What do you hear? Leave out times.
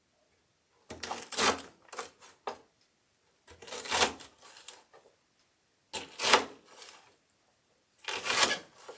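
Kitchen knife chopping fuki (butterbur) stalks on a wooden cutting board.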